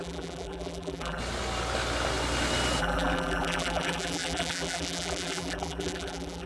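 Forestry-service fire truck driving past close on a gravel dirt road: engine hum and tyre noise that swell after a cut, with a quick run of rattling clicks near the middle, then fade as it moves away.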